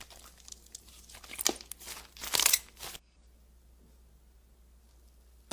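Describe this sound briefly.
Hands pressing, poking and stretching slime.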